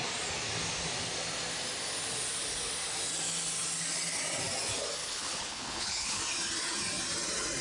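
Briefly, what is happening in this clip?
Pressure washer spraying a jet of water over an engine bay, a steady hiss of water striking the engine cover, hood and cowl, rinsing off degreaser.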